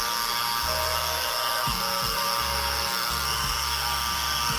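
Gamma Rebel cordless hair clipper running with a steady hum as it is flicked through short beard and sideburn hair. Its pitch shifts slightly a few times as the blade meets the hair.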